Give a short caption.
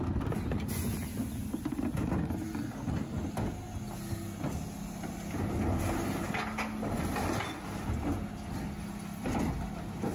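Dennis Elite 6 refuse truck running at the rear while its Terberg bin lifters cycle, tipping wheelie bins of mixed recycling into the hopper. A steady engine and hydraulic drone sits under repeated knocks of bins on the lifters and recycling clattering in.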